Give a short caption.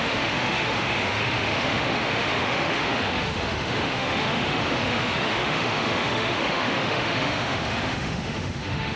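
Storm wind and heavy rain, with wind buffeting the microphone: a loud, steady rushing noise.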